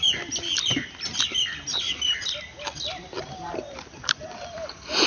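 Birds chirping in quick, high twitters, with some lower gliding calls later on. A few clicks and one short hissing rush come near the end.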